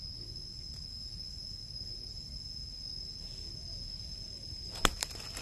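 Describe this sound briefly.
An insect keeps up steady, high-pitched singing in the forest.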